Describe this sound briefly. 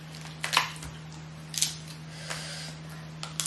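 Close-miked eating of a seafood boil: crab and shellfish shells picked and broken apart by hand, with chewing and mouth sounds, heard as a run of sharp clicks and crunches.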